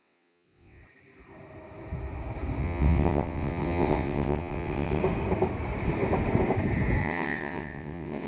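An express passenger train passing at speed: a rising rush as it approaches, then loud rapid wheel clatter over the track as the coaches go by, with a brief high squeal, easing off near the end.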